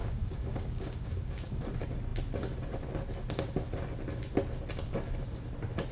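Kittens scampering and wrestling on a hard floor: irregular light patter and taps of small paws, over a steady low hum.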